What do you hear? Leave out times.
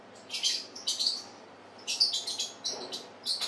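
High-pitched mouse squeaks from a cat game video playing on a screen, coming in quick runs separated by short gaps.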